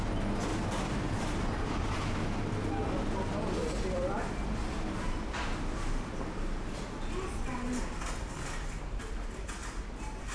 Supermarket, Malvern, UK
Down the freezer aisle and then the bread department, through the tills and briefly outside.
MixPre 6 II with 2 Sennheiser MKH 8020s.
England, United Kingdom, September 2022